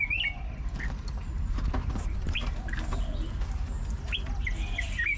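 Caged songbird singing short warbled phrases: one burst right at the start and another near the end, with a few single sharp notes in between.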